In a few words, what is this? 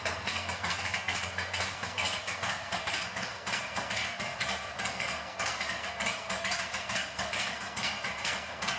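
motorcycle engine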